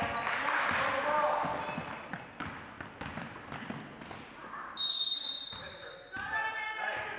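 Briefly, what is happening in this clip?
Basketball game in a large gym: the ball bouncing on the hardwood court amid players' and spectators' voices.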